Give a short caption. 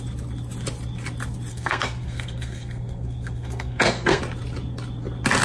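Tarot cards being handled and shuffled.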